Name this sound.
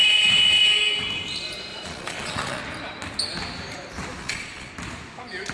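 buzzer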